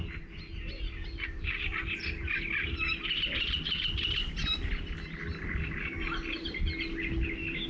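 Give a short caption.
Outdoor birdsong: many small birds chirping and singing.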